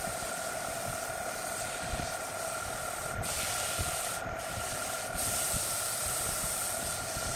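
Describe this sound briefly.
Sandpaper held by hand against a spinning turned-wood piece on an electric wood lathe: a continuous rubbing hiss over the lathe's steady motor whine.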